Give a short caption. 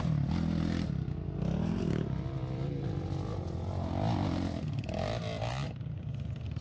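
Sport quad (ATV) engines revving as the quads ride over loose gravel, the engine note rising and falling repeatedly with the throttle.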